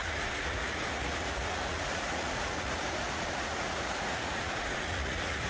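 Steady rush of a mountain stream flowing through the woods. Wind buffets the microphone at the start and again near the end.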